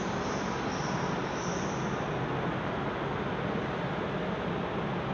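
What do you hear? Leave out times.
Steady background hiss.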